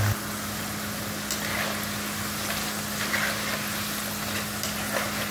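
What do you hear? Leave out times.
Potato slices deep-frying in hot oil, a steady sizzle with occasional taps and scrapes of a metal skimmer stirring them in the pan.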